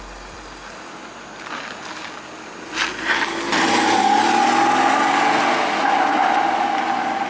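Porsche Cayman sports car's engine pulling away. A short rev comes about two and a half seconds in. About a second later the engine comes on loud as the car accelerates off, and the sound slowly fades as it drives away.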